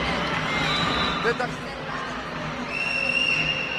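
Indoor volleyball rally in play: crowd noise in the hall with faint voices. A steady high whistle starts about three seconds in and is held for over a second.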